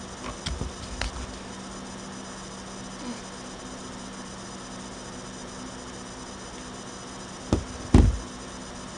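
Steady hiss and low hum of a webcam microphone, with a few light knocks about half a second in and two thumps near the end, the second one the loudest, as things are handled on the desk in front of it.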